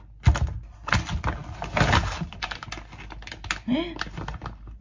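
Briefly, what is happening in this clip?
Bath tap running into a filling bathtub, a steady rush of water.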